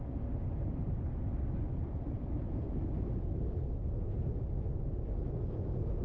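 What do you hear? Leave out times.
Car driving at a steady speed: a constant low rumble of engine and road noise with no breaks or changes.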